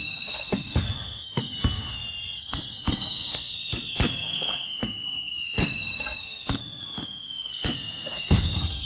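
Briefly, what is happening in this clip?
Fireworks.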